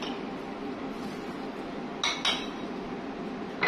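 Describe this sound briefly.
Spoon clinking against a bowl: a handful of sharp knocks.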